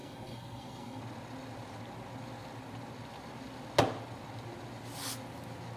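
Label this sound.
plastic cup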